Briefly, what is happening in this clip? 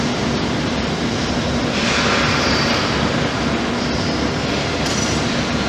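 Hypro vertical boring and turning mill running: a steady mechanical drone with a low hum, broken by short hisses a few times.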